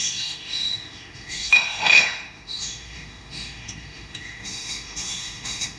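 Dry split lentils trickle from a ceramic plate into a glass bowl, then two sharp clinks of china and glass about one and a half seconds in. After that comes the light, scattered rustle of fingers stirring the dry lentils in the glass bowl.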